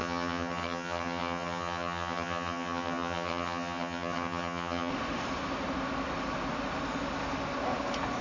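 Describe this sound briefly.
Scattered knocks and clattering of heavy wooden shipping crates being handled into a truck's cargo box.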